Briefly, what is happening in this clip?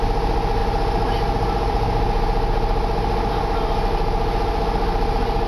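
Steady hum of a red Kintetsu electric train standing at the platform: a two-note electrical hum over a low rumble, holding the same pitch throughout.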